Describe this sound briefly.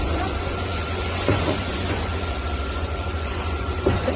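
Concrete pump truck running at a steady din while concrete pours from the mixer chute into its hopper.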